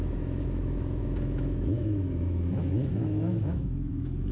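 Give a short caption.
Engine of a moving motor vehicle running steadily.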